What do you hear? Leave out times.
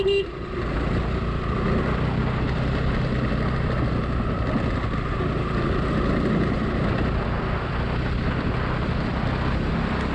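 Motorcycle engine running under way on a gravel road, with wind rushing over the microphone.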